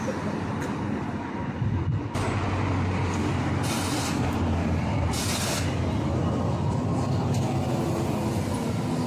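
Battery-electric Volvo BZL double-decker bus with MCV body at the stop and pulling away: a steady low hum, a sharp knock about two seconds in, then two short hisses of air a little after the middle, typical of air brakes releasing.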